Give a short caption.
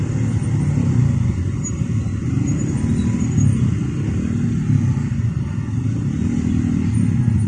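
Many motorcycle and scooter engines idling and revving together, their pitch rising and falling over and over.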